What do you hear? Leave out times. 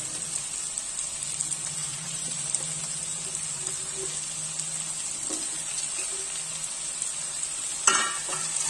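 Chopped vegetables and onion-tomato masala sizzling in oil in a pan.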